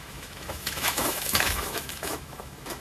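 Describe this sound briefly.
Heavy firewood rounds being handled.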